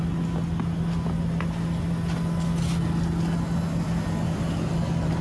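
A steady low hum from an engine or motor, holding one pitch without revving and stopping near the end, with a few faint clicks over outdoor street background.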